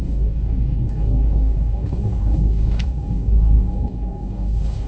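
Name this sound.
car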